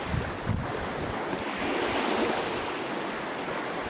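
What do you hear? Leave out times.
Sea waves washing and breaking, a noisy wash that swells and fades.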